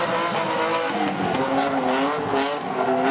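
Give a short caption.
Car engine revving hard, its pitch rising and falling over and over as the car drifts in tight circles, with tyres squealing and skidding.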